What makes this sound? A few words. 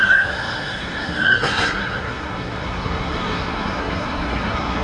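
siren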